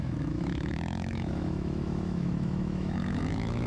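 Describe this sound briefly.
Enduro motorcycle engine running and revving, its pitch rising and falling repeatedly.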